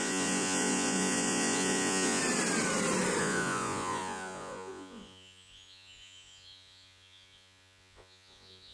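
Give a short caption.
Electric stand mixer motor running with a steady whine as its wire whisk beats cream in a stainless steel bowl.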